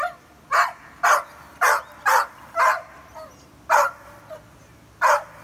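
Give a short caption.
A dog barking repeatedly: about twenty short barks, singly or in quick runs of two or three.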